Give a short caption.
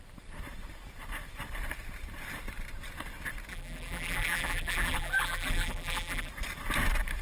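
Wooden sled on metal runners sliding and scraping down snow, the rushing noise building as it speeds up.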